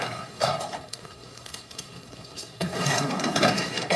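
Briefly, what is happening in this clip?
Metal ladle stirring a thick, boiling cream sauce in a cast-iron skillet. It comes in three rough, swishing spells.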